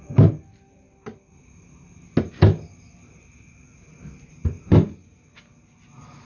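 Doors of a homemade wooden TV cabinet being handled, giving sharp knocks: one about half a second in, then two quick pairs around two and a half and four and a half seconds in.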